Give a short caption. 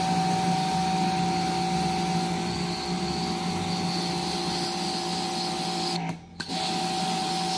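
Pressure washer running, its pump motor humming steadily under the hiss of the water jet spraying onto a window air conditioner's coil.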